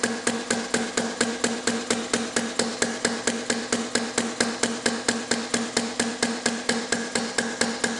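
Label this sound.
model engine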